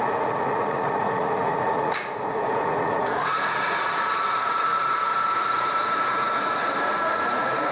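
TOS SN63B lathe running, with a sharp click about two seconds in and another a second later. The spindle then comes up to a higher speed, and its drive whines at one steady high pitch. This is the spindle speed being raised for a finer finishing cut.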